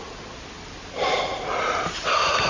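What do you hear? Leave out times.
A man's heavy, breathy gasps and exhalations, several in a row and fairly faint: the breathing of someone exhausted after a 40-mile hike.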